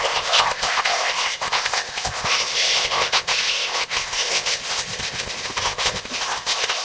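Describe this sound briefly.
Vacuum cleaner sucking through a ribbed hose and crevice nozzle worked over car floor carpet. It makes a steady hiss broken by short clicks and scrapes as the nozzle moves.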